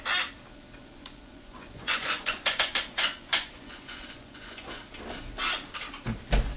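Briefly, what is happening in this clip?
Scattered clicks, knocks and rustling of clothing as a person with weak legs gets up out of a wheelchair and braces against the closet doorway.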